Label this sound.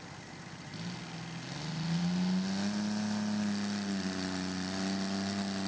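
garden tractor engine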